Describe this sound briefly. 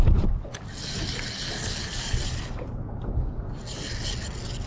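Spinning reel being cranked to bring in a hooked fish.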